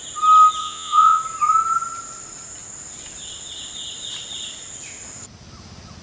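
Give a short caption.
Tropical forest soundscape.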